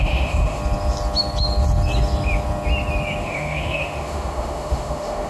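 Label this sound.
bird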